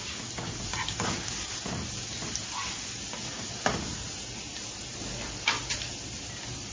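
Chopped garlic sizzling in hot oil in a non-stick wok, stirred with a spatula, as a steady hiss. A few light knocks come through, the clearest about three and a half and five and a half seconds in.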